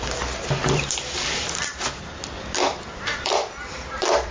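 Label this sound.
slime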